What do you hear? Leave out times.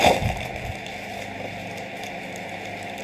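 Two brief noisy handling sounds over a low steady room hum.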